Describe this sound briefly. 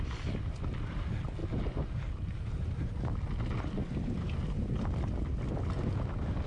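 Wind buffeting the microphone of a handlebar-mounted camera on a mountain bike riding down a dirt singletrack, with the knobby tyres rolling on dirt and the bike rattling over small bumps.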